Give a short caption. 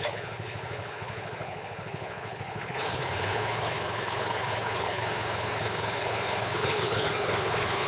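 Orec AHRC662 walk-behind flail mower running.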